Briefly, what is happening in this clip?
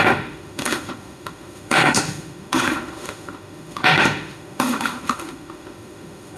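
Plastic tongs picking plastic balls out of a hard plastic box.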